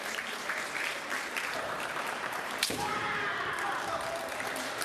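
Kendo fencers' shouted kiai, with one sharp crack of a bamboo shinai strike almost three seconds in, followed by a long drawn-out shout.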